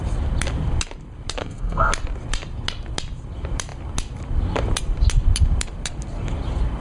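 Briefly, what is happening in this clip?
Flintknapping.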